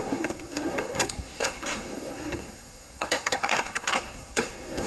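Steel tool chest drawers sliding open and shut on their runners, with hand tools clinking in the trays: a run of light clicks and knocks, thickest from about three to four and a half seconds in.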